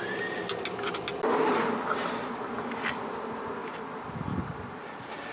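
Light clicks of metal distributor parts being handled and set down on a towel, a few single ticks, with a buzzing like a passing insect.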